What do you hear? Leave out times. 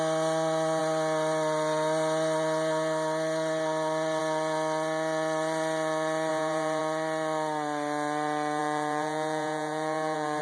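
Ported Homelite 8800/540 hybrid two-stroke chainsaw cutting through a large log at full throttle.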